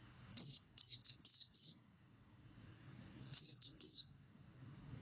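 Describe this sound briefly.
White-eye (pleci buxtoni) giving its double call.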